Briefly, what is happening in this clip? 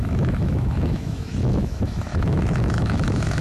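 Strong wind buffeting the microphone, with the ZDZ 80 two-stroke petrol engine of a 33% scale CAP 232 RC plane buzzing underneath as it passes low.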